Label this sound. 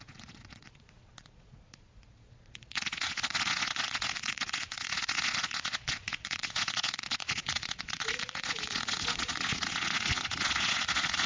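firework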